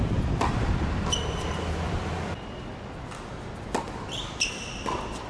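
Tennis racket striking the ball on a serve about four seconds in, followed by a few more sharp ball hits and short high squeaks of court shoes on the hard court. A low background rumble stops suddenly about two and a half seconds in.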